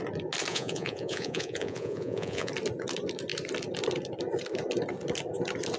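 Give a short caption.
Cooking oil heating in a clay cooking pot, crackling and sizzling.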